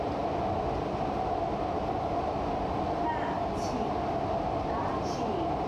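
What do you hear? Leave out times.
Taichung MRT Green Line metro train running along the track, a steady rumble of wheels on rail heard from inside the car.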